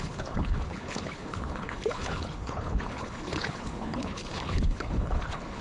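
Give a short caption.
Double-bladed kayak paddle stroking through calm water on a Rockpool Taran 18 sea kayak: blades dipping in and pulling out with light splashes and dripping water, many small drips and ticks over a steady wash of water along the hull.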